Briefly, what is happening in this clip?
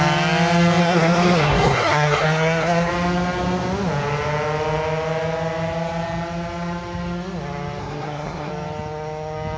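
Race-tuned underbone moped engines revving hard: one accelerates through its gears, its pitch climbing and dropping back at each upshift, while others rise and fall in pitch as they pass.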